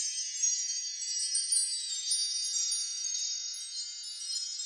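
Bright, high chimes ringing together in a shimmering wind-chime sparkle, slowly fading, with fresh notes struck here and there.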